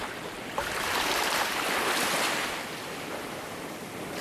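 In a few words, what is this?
ocean waves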